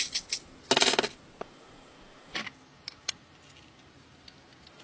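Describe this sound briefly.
Workshop sounds of hand restoration work: scattered clicks, taps and scrapes.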